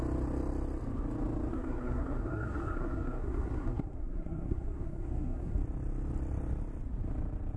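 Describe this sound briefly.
Kawasaki KLR 650's single-cylinder engine running under way on a gravel road, its pitch rising and falling with the throttle, over a steady haze of wind and tyre noise.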